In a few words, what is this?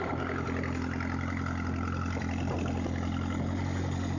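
tractor engine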